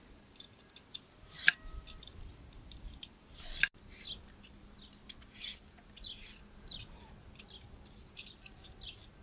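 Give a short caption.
A hand vegetable peeler scraping down a raw carrot in short repeated strokes, shaving it into long thin ribbons.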